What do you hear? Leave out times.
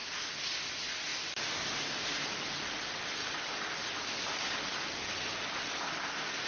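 Steady hiss, with faint crinkling as thin aluminium soda-can sheet is pressed and handled.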